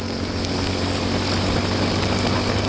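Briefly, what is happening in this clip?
Briggs & Stratton LO206 four-stroke kart engine heard onboard at racing speed.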